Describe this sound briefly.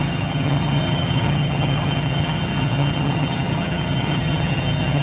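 Steady, heavy drone of a ship's engines and machinery at sea, with a few thin, steady whines higher up.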